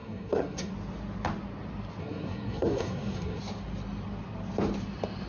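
Chinese cleaver cutting through pieces of dough and knocking on a wooden cutting board: about five sharp knocks at uneven intervals, over a steady low hum.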